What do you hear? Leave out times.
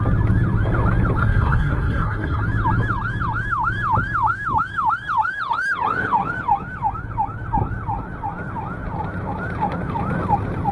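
Emergency vehicle siren.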